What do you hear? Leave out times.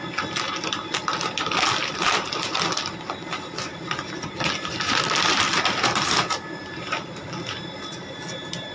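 Handling noise from unpacking: scattered clicks and knocks.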